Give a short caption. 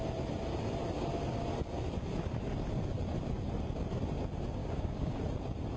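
Car engine pulling hard through the gears, its pitch climbing and dropping at each shift.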